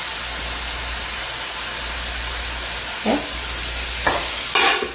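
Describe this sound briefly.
Grated-cauliflower fried rice with shrimp sizzling softly in a hot pan on a switched-off burner while it is scooped out with a wooden spatula. There are a few light knocks.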